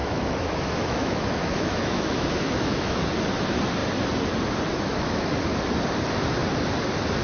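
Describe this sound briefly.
Whitewater rapids of a fast mountain river rushing over boulders, a steady even rush of water.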